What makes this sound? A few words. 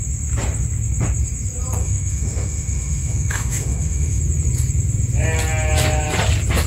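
cat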